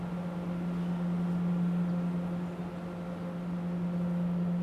Matabiau, Toulouse, France - Gare Matabiau
Train station "Toulouse Matabiau".